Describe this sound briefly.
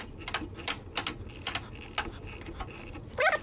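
Ratchet wrench clicking in quick runs as it turns the center bolt of a puller drawing a vibration dampener off an engine's crankshaft.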